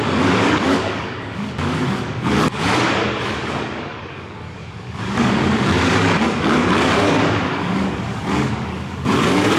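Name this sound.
monster truck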